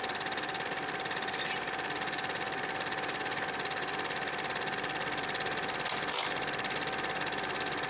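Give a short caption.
Film projector running: a steady, fast mechanical whirring rattle with a faint steady hum.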